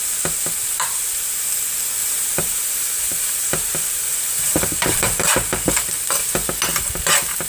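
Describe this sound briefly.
Julienned carrots, sliced red onion and hot dog slices sizzling in oil in a frying pan with a steady faint hiss.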